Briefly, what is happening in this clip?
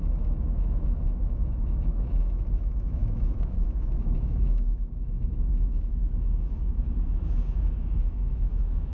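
Car cabin road noise picked up by a dashcam.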